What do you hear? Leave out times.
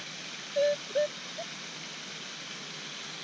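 Steady rush of flowing water in a natural pool, with short high beeps scattered through it.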